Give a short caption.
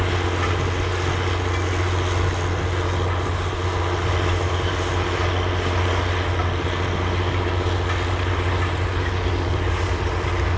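John Deere 7020's six-cylinder turbocharged diesel engine running steadily under load, pulling a disk.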